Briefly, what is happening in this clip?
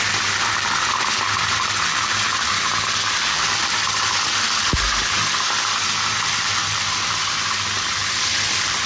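Chicken pieces rubbed with turmeric sizzling in hot oil in a frying pan, a steady hiss that gradually gets a little quieter.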